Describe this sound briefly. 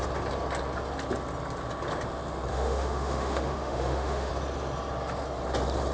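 Diesel engine of an excavator running, its low drone easing and picking up again, over the crunching and cracking of a building being torn down.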